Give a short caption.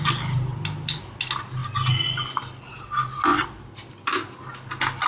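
A printed circuit board handled and set down on a workbench: a scatter of light clicks and knocks.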